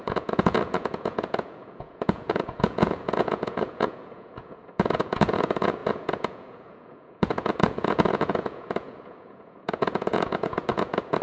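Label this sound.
fireworks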